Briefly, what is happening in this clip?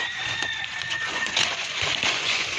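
Curly mustard-green leaves being snapped off their stalks by hand: rustling of the big leaves and sharp snaps.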